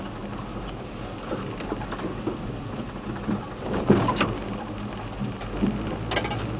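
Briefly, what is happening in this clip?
Inside the cab of a lifted 4x4 pickup crawling a rough trail: a steady low engine drone with irregular knocks and rattles as the truck jolts over the ground.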